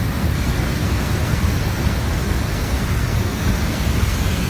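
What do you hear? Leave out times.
Niagara Falls pouring over the brink and crashing onto the rocks below.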